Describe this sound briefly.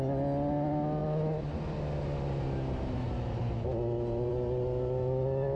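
Kawasaki Versys 1000's inline-four engine running under way.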